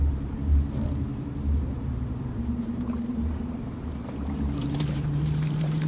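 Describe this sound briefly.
Boat motor humming steadily at a low pitch that shifts down and back up a couple of times, over a fluctuating low rumble, with a few faint clicks.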